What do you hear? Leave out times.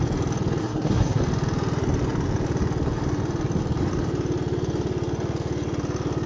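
Three-wheeler ATV engine running loud and steady, heard up close.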